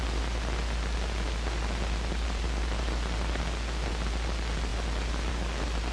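Steady hiss with a strong low hum, the background noise of an old optical film soundtrack, unchanging throughout.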